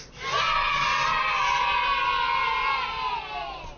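Chalk squeaking on a chalkboard as a line is drawn: one long, high squeal lasting about three seconds, its pitch sagging slightly before it fades out near the end.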